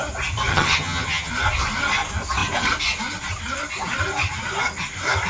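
Mini dachshund puppies eating together from a bowl: irregular wet chewing and smacking, with small clicks against the bowl.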